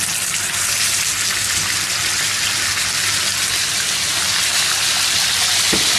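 Turkey breasts frying in hot oil in a pan, a steady sizzling hiss, with one short knock about five and a half seconds in.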